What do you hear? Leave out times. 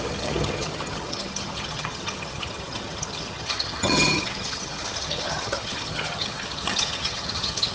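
Breaded meat and potato tikka skewers deep-frying in hot oil.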